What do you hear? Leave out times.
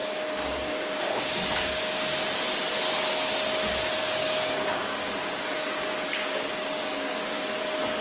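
Electrolux canister vacuum cleaner running steadily: a constant motor whine under the rush of suction air, the hiss brightening and dulling as the nozzle is worked across the floor.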